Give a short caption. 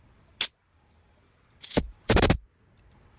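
Short bursts of compressed air from a pistol-grip air blow gun, fired about a dozen times at irregular intervals into the jets and passages of a disassembled Evinrude 4 hp outboard carburetor to clear out the carb cleaner.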